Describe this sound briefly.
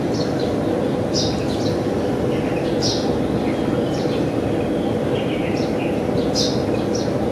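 Small birds chirping.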